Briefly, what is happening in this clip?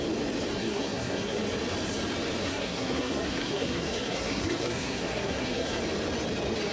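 Freight cars of a mixed freight train rolling past at close range, their steel wheels running on the rails in a steady, loud run.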